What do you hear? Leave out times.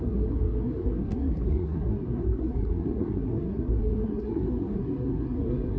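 Steady low rumble inside the cabin of a Ryanair Boeing 737 taxiing after landing, heard from a seat over the wing.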